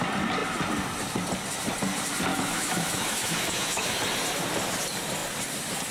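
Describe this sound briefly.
Passenger coaches of a steam-hauled train rolling past close by, a steady rushing rumble with the wheels clicking over the rail joints.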